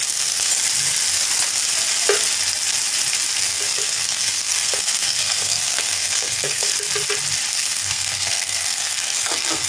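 Butter melting and sizzling in a small long-handled tempering pan over a gas flame, a steady high hiss with a few scattered small pops. It is the butter being heated for a tempering (chhonk).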